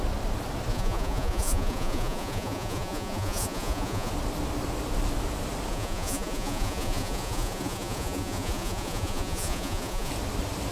berlin wall of sound-n.e. of eiskeller. j.dickens160909
Schönwalde-Glien, Germany